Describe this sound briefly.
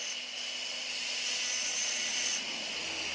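Small motor-driven grinding disc running with a steady high whine as it grinds the steel wire of a handmade fishing hook.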